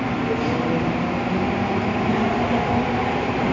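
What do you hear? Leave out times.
Interior running noise of an MTR M-train car: a steady hum from the motors and the air-conditioning over wheel and track noise, growing gradually louder as the train gathers speed.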